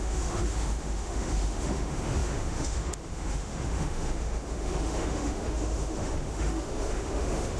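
Moscow monorail train running, heard from inside the passenger car: a steady, loud low rumble.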